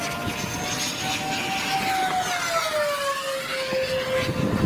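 An aircraft passing overhead, its steady engine note sliding lower in pitch as it goes by, about halfway through.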